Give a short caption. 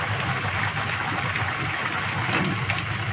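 Pan of chicken-feet and vegetable soup boiling on a gas stove: a steady bubbling, crackling hiss with faint scattered pops.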